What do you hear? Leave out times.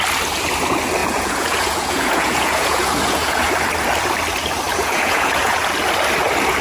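Small lake waves lapping and washing up onto a gravelly shore.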